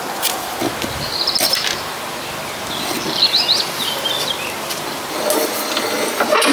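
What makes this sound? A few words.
hand saw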